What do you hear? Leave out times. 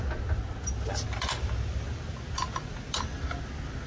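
Scattered sharp metal clicks and clinks as a blade wrench tightens the arbor bolt on a DeWalt circular saw.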